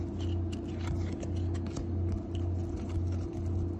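1998 Bowman baseball cards being slid off a hand-held stack one at a time, making faint card-on-card scrapes and light clicks, with one sharper click about two seconds in. A steady low hum runs underneath.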